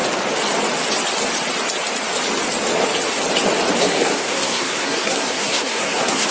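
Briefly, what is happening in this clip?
Heavy rain falling steadily, with thunder rolling in about five separate rumbles that swell and fade.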